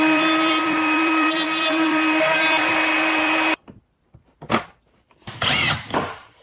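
Table-mounted wood router running steadily for about four seconds, starting and stopping abruptly, its pitch dipping briefly midway as the bit takes load in the cut. Then come several brief knocks and scrapes of wood being handled.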